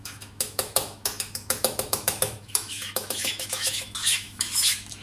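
A fork pricking pizza dough in a steel baking tray: a quick, irregular run of sharp clicks, several a second, with a few softer rasps in the second half.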